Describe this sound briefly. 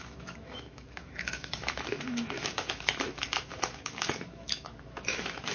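Crunchy rolled corn tortilla chips (Fuego Takis) being bitten and chewed, with the snack bag crinkling as it is handled. The sounds come in irregular bursts.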